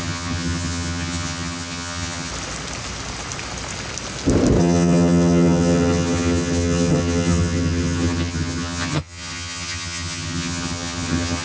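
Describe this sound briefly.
Heavy rain falling steadily, with several deep rumbles of thunder.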